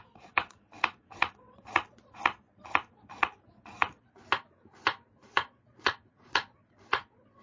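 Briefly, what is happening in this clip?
A kitchen knife striking a wooden cutting board: a few knocks cutting a bunch of chives.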